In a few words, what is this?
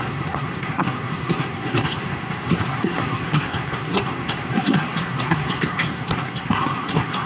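knife chopping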